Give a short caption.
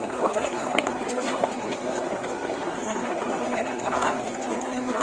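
Pan of chop suey vegetables (cauliflower, carrots, celery, cabbage, baby corn) bubbling in broth on the stove, a steady bubbling with a few faint small ticks.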